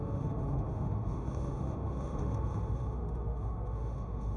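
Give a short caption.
Mazda MX-5's four-cylinder engine and tyre rumble heard from inside the car while driving along a narrow paved lane.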